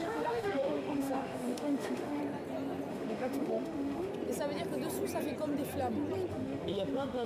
Bruxelles, Belgium - Brussels Grand Place
The Brussels Grand-Place (french) Grote Markt (dutch). It's the central place of Brussels, completely covered with cobblestones. Very beautiful gothic houses and the main town hall. During this period, very much Spanish and Chinese tourists. An old woman, beggar. Photos, discussions, wind, touristic ambiance.